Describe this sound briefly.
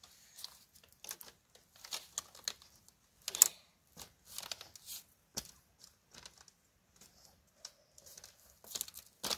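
Hand work on bamboo.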